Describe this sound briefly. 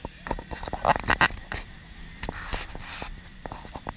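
A pack of small dirt bike engines revving unevenly.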